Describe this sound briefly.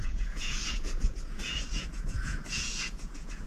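Soft, irregular rustling and scuffing of clothing and blanket fabric as the baby's arms are moved about.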